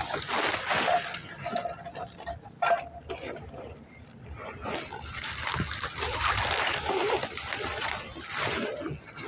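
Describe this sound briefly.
Rustling and crinkling as a round pop-up dome tent in its nylon bag is picked up and handled among dry grass, in uneven scrapes and brushes. A steady high insect drone runs underneath.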